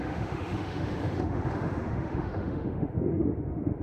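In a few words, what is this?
jet airliner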